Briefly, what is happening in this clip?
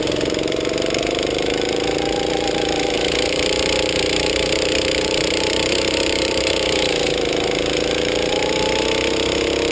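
Go-kart's small petrol engine running under the driver, its note rising and falling with the throttle as the kart laps the track.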